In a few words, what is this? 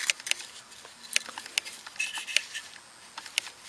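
woodburning pen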